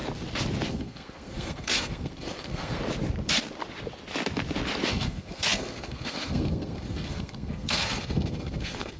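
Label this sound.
footsteps in snow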